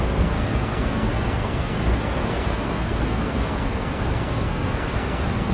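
Whitewater rushing steadily around the bow of a kayak, close to the microphone.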